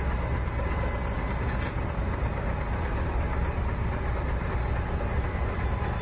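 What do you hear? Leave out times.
Geared-head universal lathe running, its chuck spinning a large disc workpiece, over the steady low drone of a ship's engine room. The sound grows brighter.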